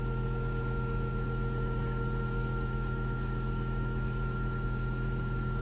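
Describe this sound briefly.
Snailax shiatsu massage cushion's electric motor humming steadily as its kneading nodes run through the full-back shiatsu program.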